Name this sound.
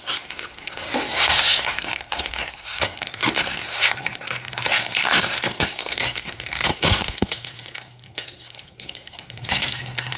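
plastic packaging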